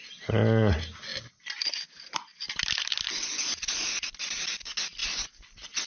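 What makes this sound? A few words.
spray can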